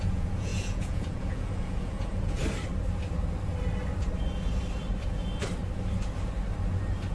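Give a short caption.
A door being handled as someone comes into the room.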